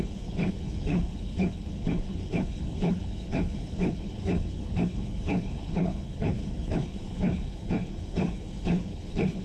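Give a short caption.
GWR Grange class two-cylinder 4-6-0 steam locomotive heard from the footplate, working under steam at a steady pace: an even rhythm of exhaust beats over a constant hiss of steam.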